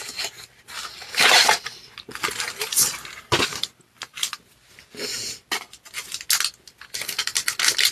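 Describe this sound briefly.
Wrappers and paper being torn open and crinkled in a run of short rustling bursts, from unwrapping home pregnancy tests.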